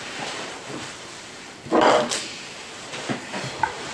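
A glass jar being picked up from the table: one sharp clink about halfway through, a lighter click just after, and a few faint knocks near the end.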